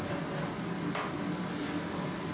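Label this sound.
salt shaker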